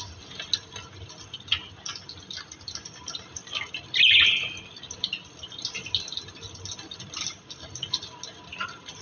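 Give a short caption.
Water from a tap dripping and splashing into a stainless-steel sink, with a steady hiss and many small ticks of drops.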